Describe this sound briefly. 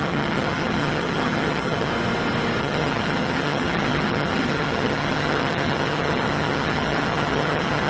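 Electric motor and propeller of an RC model airplane heard from on board, running steadily in flight with constant wind rush.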